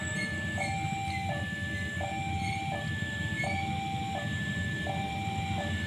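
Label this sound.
train horn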